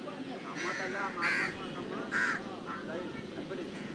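Crows cawing: about three short calls roughly a second apart in the first half, over a low murmur of background voices.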